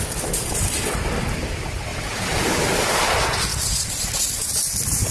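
Small sea waves washing in at the shoreline, one surge swelling up about halfway through, with wind rumbling on the microphone.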